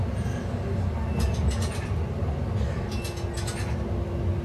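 KiHa 11 diesel railcar running along the track, heard from the cab as a steady low rumble of engine and wheels. Two short bursts of sharp rattling clicks come through, about one and a half seconds in and again near the three-second mark, and a steady tone joins from about three seconds in.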